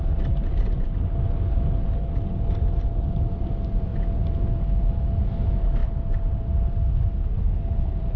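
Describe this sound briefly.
Wind buffeting the microphone of a camera on a moving bicycle, over the rumble of riding on pavement, with a faint steady whine through most of it and scattered light clicks and rattles.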